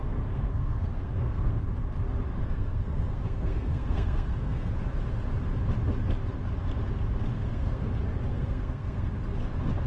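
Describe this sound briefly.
Steady low wind noise buffeting an action camera's microphone while cycling.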